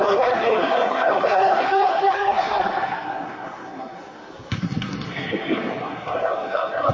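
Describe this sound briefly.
Football players shouting and calling to each other on an indoor pitch, their voices echoing in the large hall, with a few thuds of the ball being kicked.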